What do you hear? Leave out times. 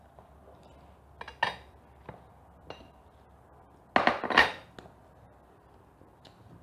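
Forks clinking and scraping on ceramic plates as the last noodles are eaten.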